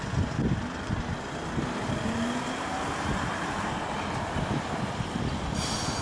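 Hankai Tramway Mo161, a 1928-built tram, pulling away: a low rumble with a rising whine, then the wheels start squealing near the end.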